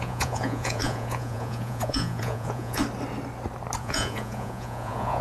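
Metal spoon clinking against ceramic bowls while scooping food: a few sharp clinks about a second apart, the loudest about two and four seconds in.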